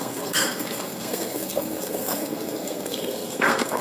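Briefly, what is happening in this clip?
Spatula stirring a thick mutton korma in a cooking pan: scattered knocks and scrapes of the spatula against the pan.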